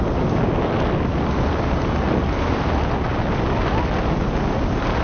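Steady wind rushing and rumbling over the camera's microphone during a tandem parachute descent under an open canopy.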